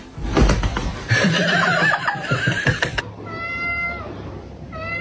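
Cat meowing twice: one held meow, then a second that rises slightly. Before them, a loud stretch of rustling and knocks.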